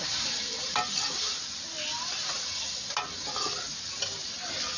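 Chicken and onion-tomato masala sizzling in an aluminium karahi while a metal ladle stirs it, scraping round the pan and knocking sharply against it twice. The masala is at the bhuna stage, being fried until well browned.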